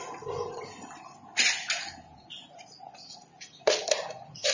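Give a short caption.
Water splashing and rippling in a concrete tank of red tilapia.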